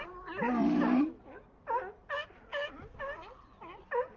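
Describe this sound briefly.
Sea lions barking.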